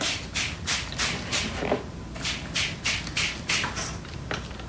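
A hand spray bottle squirting in a quick series of short, faint hissing bursts, about three a second, over the wet watercolor paper.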